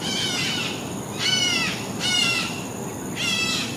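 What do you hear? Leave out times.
White-crested laughingthrush giving harsh calls in a run of short chattering bursts, each made of quick downward-sliding notes.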